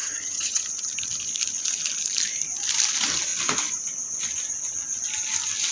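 Small metallic clicks, knocks and scrapes of a screwdriver working against the steel frame and expansion-slot covers of an open desktop PC case, with a few sharper knocks in the second half, over a steady faint high-pitched whine.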